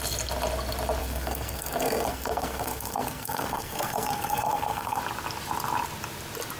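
Boiling water poured in a thin stream from a kettle into a porcelain teapot's strainer onto dried linden blossom, trickling and splashing as the pot fills. The pour stops near the end.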